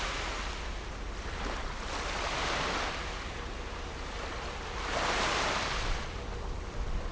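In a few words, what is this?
waves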